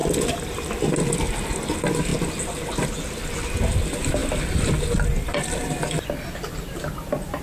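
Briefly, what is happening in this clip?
A wooden spoon stirs and knocks against a clay cooking pot.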